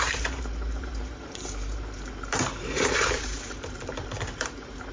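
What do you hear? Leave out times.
A metal spoon clinking against a steel pot as brown sugar is spooned and poured onto dry rice grains, heard as a few short bursts of clinking and granular rustling.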